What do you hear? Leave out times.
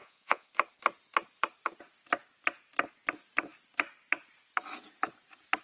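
Kitchen knife chopping green onions and garlic on a wooden cutting board: a few single cuts.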